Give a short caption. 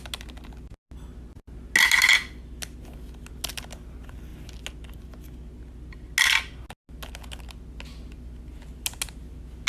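Small plastic toys handled and set down on a hard surface: scattered light clicks and taps.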